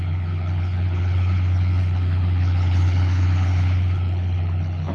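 Daewoo crawler excavator's diesel engine running steadily, a constant low drone.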